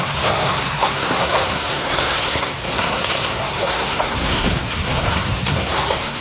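Shallow tsunami floodwater flowing steadily over the ground, with scattered small splashes and clicks.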